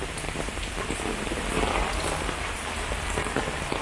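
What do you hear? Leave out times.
Steady rain falling, an even patter with no break.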